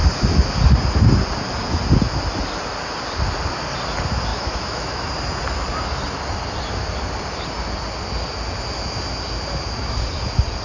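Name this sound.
insects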